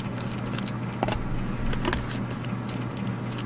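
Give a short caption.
Steady low hum, with faint scattered clicks and light rustling from small objects being handled.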